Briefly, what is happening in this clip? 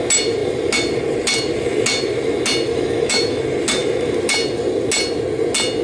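A one-pound ball-peen hammer forging a hot steel blade blank on a piece of railroad-iron anvil.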